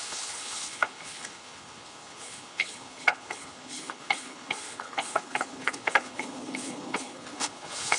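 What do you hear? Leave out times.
A cloth rag rubbing gel stain into wooden boards.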